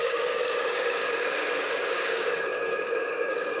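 Maxwell Hemmens Max 11 model steam engine running steadily on steam at a gentle 30 psi, a continuous hissing rush from the engine and its loud boiler.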